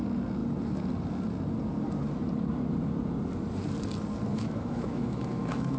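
Steady low outdoor background rumble. From about three and a half seconds in come faint sharp clicks and crackles: a cat starting to crunch food.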